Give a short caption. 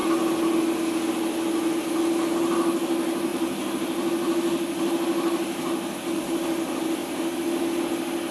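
Electric potter's wheel motor running with a steady hum while a tall clay form is worked on the spinning wheel head.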